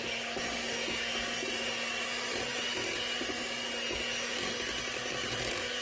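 Electric hand mixer running steadily, its beaters churning thick chocolate cake batter, with irregular clicks and scrapes as they catch the bowl.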